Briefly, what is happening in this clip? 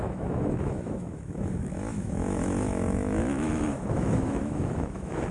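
Motocross bike engine heard on board, revving up and falling back over and over as the throttle is opened and closed through the gears.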